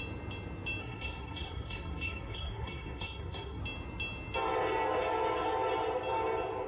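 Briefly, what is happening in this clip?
Diesel freight locomotives working up a grade in the distance, a steady low rumble.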